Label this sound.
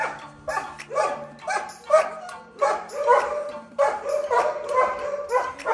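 dog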